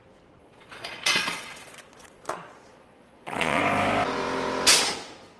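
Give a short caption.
Workshop tool and clamp noise.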